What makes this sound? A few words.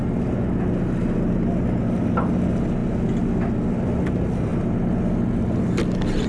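boat engine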